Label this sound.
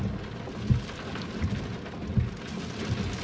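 wind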